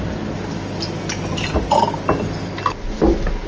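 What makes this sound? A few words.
drink pouring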